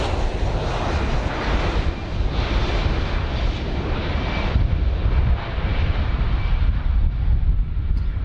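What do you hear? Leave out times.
Boeing 727 jet engines on landing approach.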